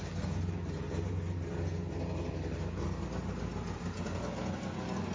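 1957 Chevrolet 3100 pickup's 383 stroker V8 idling steadily at a low, even pitch, heard through its headers and dual exhaust with Flowmaster mufflers.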